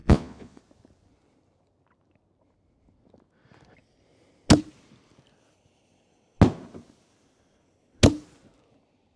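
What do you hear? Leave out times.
Winda Neon Beef 5-inch canister shells firing one after another.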